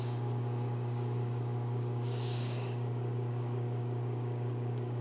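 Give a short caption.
Steady low machine hum from a CNC router table being set up.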